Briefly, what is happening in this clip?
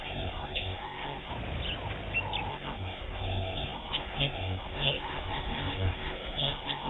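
Wild birds calling: many short chirps throughout.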